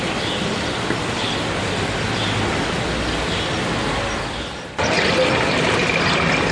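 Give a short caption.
Water pouring steadily from a stone fountain spout into a stone trough.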